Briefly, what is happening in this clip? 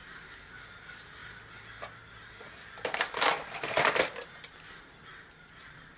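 A bird cawing.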